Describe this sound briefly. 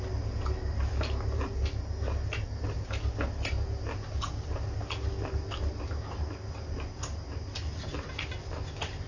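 A person eating rice by hand: scattered short, sharp clicks from chewing and from fingers mixing rice on a steel plate, over a steady low hum.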